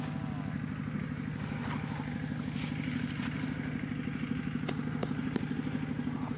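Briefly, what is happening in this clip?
A small engine running steadily and unseen, a low even hum.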